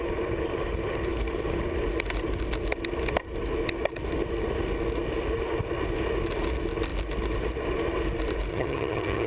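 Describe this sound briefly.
Steady wind rush and road rumble on a road bike's handlebar-mounted action camera while riding.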